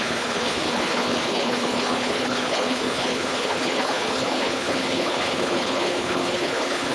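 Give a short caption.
Steady rushing airflow noise in the cabin of a Beechcraft Duchess light twin in a steep, fast idle-power descent with the landing gear down.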